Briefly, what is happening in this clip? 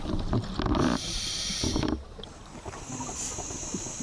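A scuba diver's regulator breathing and exhaled bubbles, picked up underwater by the camera's microphone.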